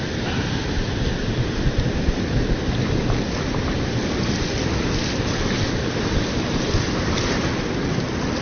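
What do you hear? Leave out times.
Ocean surf washing up a sandy beach in a steady, unbroken rush, with wind buffeting the microphone.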